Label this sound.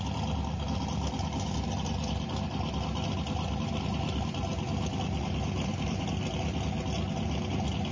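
car engine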